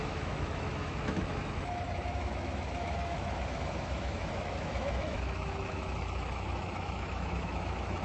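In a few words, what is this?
tow truck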